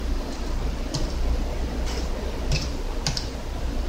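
Prusa i3 RepRap 3D printer running with a steady low hum, with sharp clicks at irregular intervals, about one to two a second.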